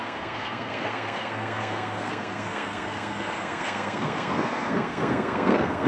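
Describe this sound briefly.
A Bombardier Dash 8 Q400's two Pratt & Whitney PW150A turboprop engines and propellers droning steadily on final approach with a low hum, growing slowly louder as the aircraft nears.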